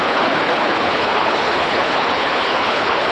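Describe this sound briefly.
Steady rushing noise of surf at the beach, picked up on a camcorder microphone.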